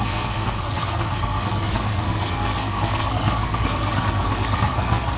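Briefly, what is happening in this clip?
Small engine running steadily at idle, growing gradually louder.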